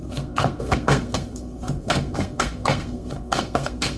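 A deck of oracle cards being shuffled by hand: a run of irregular soft clicks and slaps, several a second.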